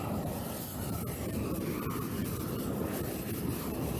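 Propane wand torch burning with a steady, loud rush of flame as it scorches the surface of pine boards in a shou sugi ban charring treatment.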